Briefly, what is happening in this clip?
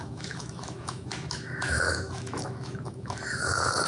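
Chewing mouthfuls of puffed rice mixed with grated coconut: a steady stream of small crisp crunches.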